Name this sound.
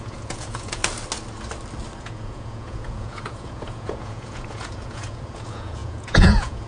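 cough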